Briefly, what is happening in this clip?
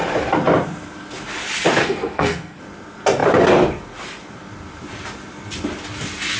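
A person moving about a workshop and handling things at a bench: a few irregular rustles and knocks.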